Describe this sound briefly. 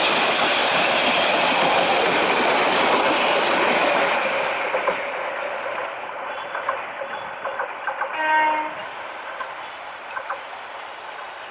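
Diesel-hauled passenger train running past at speed, its coaches' wheels loud and steady on the rails.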